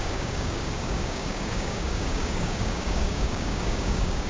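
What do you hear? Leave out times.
Loud, steady wind noise on the microphone.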